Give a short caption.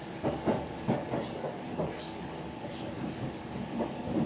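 Siemens C651 metro train heard from inside the car while running: a steady rumble from the running gear.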